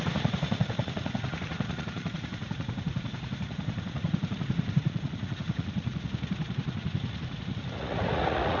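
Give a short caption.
Boeing CH-47F Chinook tandem-rotor helicopters running: a fast steady beat of the rotor blades under the high whine of their twin turboshaft engines.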